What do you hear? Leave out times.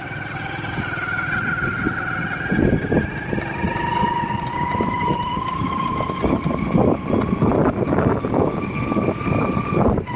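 Engine of a vehicle climbing a hill road, a steady whine that wavers slowly in pitch, over uneven rumbling.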